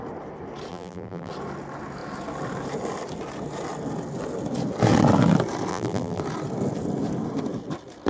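Skateboard wheels rolling on rough asphalt, a steady rumble that swells loud for about half a second a little past the middle, with one sharp click near the end.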